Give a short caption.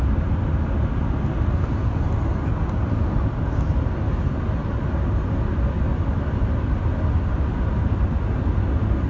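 Steady low cabin rumble inside an Airbus A380 with GP7200 engines on final approach: airflow and engine noise at an even level.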